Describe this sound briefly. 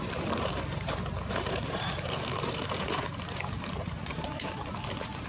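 Dry leaf litter crackling and rustling under a baby macaque scrambling about, with scattered sharp clicks over a steady outdoor hiss.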